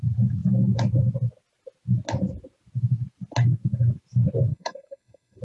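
Sharp clicks, about one a second, over a low, choppy rumble that keeps cutting in and out.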